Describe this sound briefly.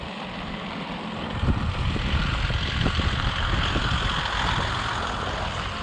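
A Nissan Patrol SUV driving slowly past on a gravel road.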